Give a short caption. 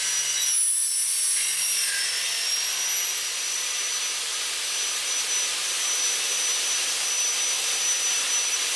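Two 530 mm carbide-tipped blades of a Gamma Swing Digit double-head cut-off saw spinning and cutting aluminium extrusion: a loud, steady high-pitched whine with a hiss.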